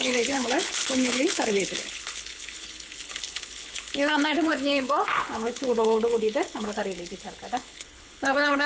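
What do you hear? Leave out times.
Chopped onion and green chilli sizzling in hot oil in a small iron tempering pan, with a spoon stirring them.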